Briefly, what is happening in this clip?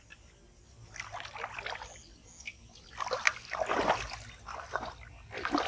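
Shallow muddy water splashing and sloshing in irregular bursts as a person wades and handles caught fish.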